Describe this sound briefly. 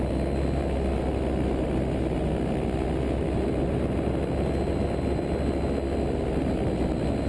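Paramotor engine and propeller running steadily at cruise, heard from the pilot's harness.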